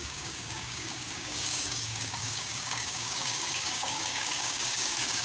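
Raw chicken pieces sizzling as they are laid into hot oil in a frying pan, a steady hiss that gets louder about one and a half seconds in.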